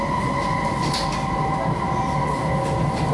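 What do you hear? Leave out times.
Inside the car of an SMRT C151C metro train running at steady speed: a continuous rumble of the wheels on the track with a steady high whine over it, and a few short sharp clicks.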